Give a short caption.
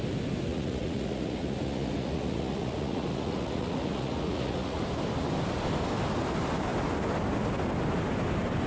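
Ocean surf.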